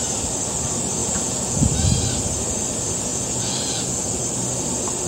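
Steady high-pitched drone of insects in the trees, with a few short, faint bird calls spread through it and a brief low rustle about one and a half seconds in.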